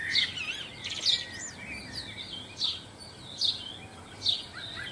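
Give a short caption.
Small garden songbirds chirping and twittering: many short, high, falling chirps.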